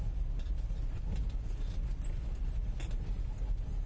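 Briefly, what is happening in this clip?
Motorhome driving slowly on a dirt road, heard from inside the cab: a steady low rumble of engine and tyres, with a few faint knocks and rattles from the bumpy road.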